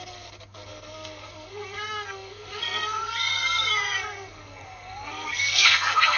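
Cats meowing and yowling, played through a laptop's speaker: a run of drawn-out meows that bend up and down in pitch, the longest about a second. Near the end there is a loud rough burst.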